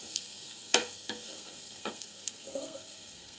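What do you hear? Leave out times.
Sliced shallots and ginger-garlic paste sizzling in oil in a non-stick pan, being frying off the raw ginger smell, with a wooden spatula stirring and scraping through them.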